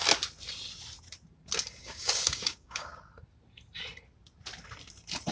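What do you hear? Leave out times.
Crispy fried fish crunching and tearing as it is pulled apart by hand and chewed, in irregular bursts.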